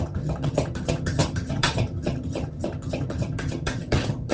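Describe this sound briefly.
Tarot deck being shuffled by hand, overhand style: a quick, irregular run of soft card flicks and riffling taps, faint.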